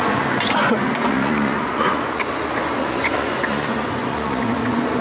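Skateboard wheels rolling on asphalt with a few light clacks of the board, and a brief voice call about a second in.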